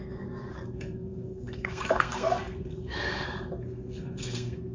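Bathwater sloshing and lapping as people shift in a filled bathtub, with a few small splashes about two seconds in, over a steady low hum.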